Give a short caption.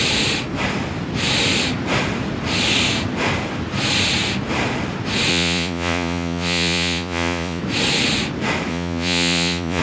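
Bhastrika (bellows breath) pranayama.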